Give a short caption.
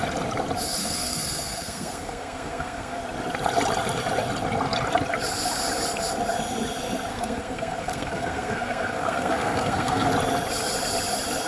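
Scuba regulator exhaust bubbles from a diver breathing underwater.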